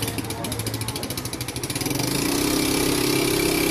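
Small scooter engine putting along with a fast, even pulse, then picking up revs steadily as the scooter pulls away.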